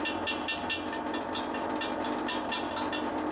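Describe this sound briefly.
Stick-welding arc crackling and sizzling steadily as a Certanium 889 cast-iron rod is run on DC straight polarity into a crack in a preheated cast iron drill table. A steady hum from the arc welder's cooling fan runs underneath. The fan is noisy because mud daubers have built nests on it.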